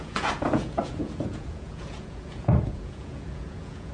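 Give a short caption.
A deck of oracle cards being shuffled by hand, in short rustling bursts with pauses between them.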